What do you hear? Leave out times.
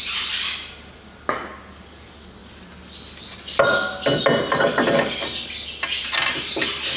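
Steel brake caliper bracket being fitted to a front steering knuckle.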